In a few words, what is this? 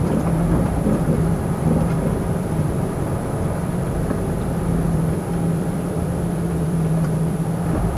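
truck engine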